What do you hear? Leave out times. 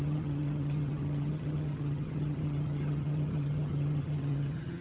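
Steady rumble and hum of a Boeing 787-10 on the ground, heard from inside the cabin.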